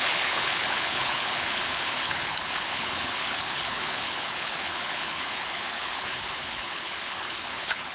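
Thunderstorm rain falling steadily, a dense hiss with a few sharp drip ticks, slowly easing off.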